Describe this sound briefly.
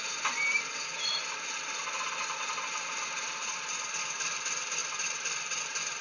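The recorded diesel engine sound of a Class 56 locomotive (its Ruston-Paxman V16) playing from a model's sound decoder through its small onboard speaker.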